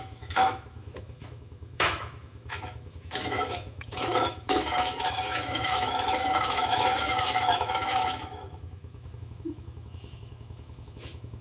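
Steel ladle stirring sugar and water in a steel kadai to make sugar syrup, scraping the bottom of the pan and knocking against it several times. The stirring stops about eight and a half seconds in.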